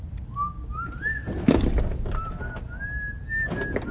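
A man whistling a tune, a string of held notes climbing in steps, with a couple of sharp clicks and knocks of small parts and tools being handled partway through.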